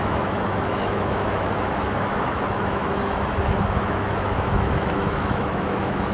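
Steady wash of highway traffic from the road below, mixed with wind on the microphone.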